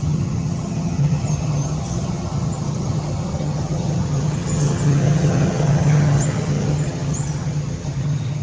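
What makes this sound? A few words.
vehicle engine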